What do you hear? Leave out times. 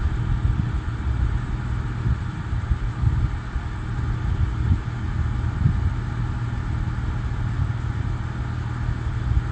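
A car engine idling steadily, a low even hum with no change in speed.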